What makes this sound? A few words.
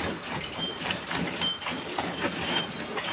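hand milking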